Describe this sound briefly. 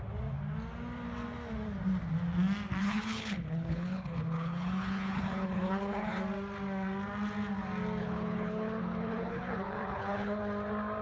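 Rally car engine revving hard on snow.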